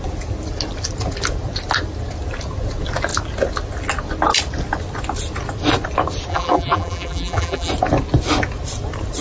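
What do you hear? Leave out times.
A Shiba Inu chewing and crunching broccoli florets with quiet, irregular crunches and small clicks of its teeth, and a few sharper crunches.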